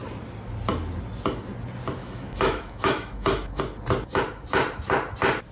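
Kitchen knife slicing a block of pink pickled daikon on a white cutting board, each cut ending in a knock on the board. A few spaced cuts come first, then a steady run of about nine quicker, louder strikes, roughly three a second, that stops shortly before the end.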